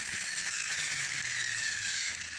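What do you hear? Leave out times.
Plastic toy monster trucks click and knock as they are handled.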